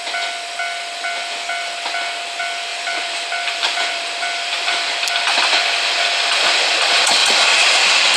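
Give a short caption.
Two-car KiHa 47 diesel railcar train passing close by.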